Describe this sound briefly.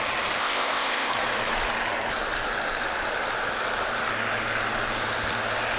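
Steady, even rushing noise of moving water.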